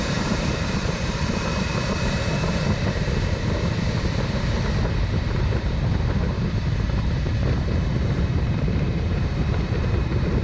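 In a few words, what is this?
gas turbine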